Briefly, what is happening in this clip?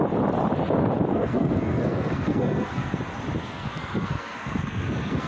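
Alstom Régiolis regional train pulling out of the station and passing close below, a loud, steady running noise that swells and fades.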